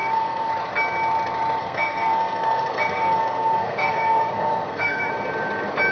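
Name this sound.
crossing bell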